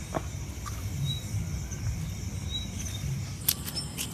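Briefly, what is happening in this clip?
Raw cucumber being bitten and chewed.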